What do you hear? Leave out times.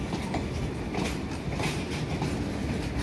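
Freight train tank wagons rolling past close by: steady wheel rumble with an irregular clatter of wheels over rail joints.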